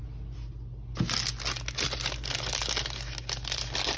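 Clear plastic pouch crinkling and crackling as it is picked up and handled, starting about a second in, with sharp crackles among the rustle.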